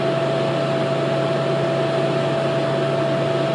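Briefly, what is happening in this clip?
A steady machine-like drone: an even rushing noise with a constant mid-pitched hum through it, never changing in pitch or level.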